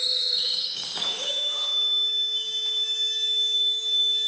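Sports-hall scoreboard buzzer sounding one long steady blare that cuts in suddenly and holds on, its tone shifting slightly about a second in; a game-stopping horn, typical of the end of a period such as the first half.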